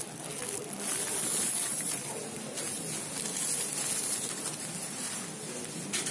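Fast-food restaurant background din: a steady haze of indistinct kitchen and counter noise with a high hiss, broken by a short click about one and a half seconds in and another near the end.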